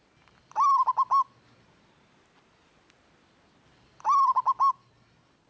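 Male zebra dove (perkutut) singing two phrases, about three and a half seconds apart. Each phrase is a rising first coo followed by a quick run of four short, stuttering coos.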